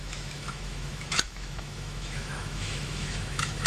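Steel parts of a Vz. 58 rifle's slide and bolt being handled: one sharp metallic click about one and a half seconds in, then light clicks and rustling near the end.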